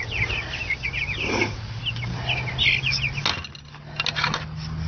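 Young meat chicks peeping, many short high cheeps. A little under three and a half seconds in, a sharp metallic click, then a few more clicks a second later, from the metal latch on the chicken tractor's wooden door.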